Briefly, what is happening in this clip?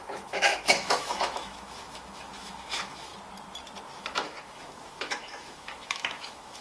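Metal strap buckle and fittings clicking and rattling against the sheet-metal body as a canvas strap is threaded and pulled tight around an axe head in its bracket.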